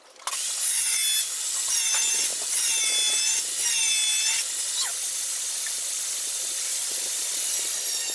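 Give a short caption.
Power cutting tool with a high whine.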